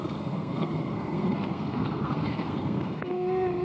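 Vehicle running along a rough dirt road, heard from inside the cab: a steady low rumble of engine and road noise. Just past three seconds in there is a sharp click, followed by a steady pitched tone that lasts under a second.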